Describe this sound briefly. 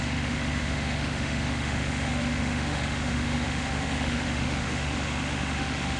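A vehicle engine idling with a low, even hum that holds steady without revving.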